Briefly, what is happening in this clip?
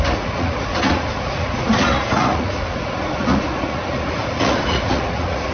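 Steady rumble of a stove on high heat under a pot of boiling curry.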